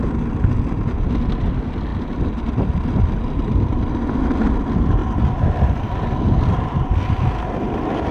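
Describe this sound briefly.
Freebord wheels rolling and carving over asphalt: a steady rumble with a constant hum, swelling and easing as the rider carves, with wind buffeting the microphone.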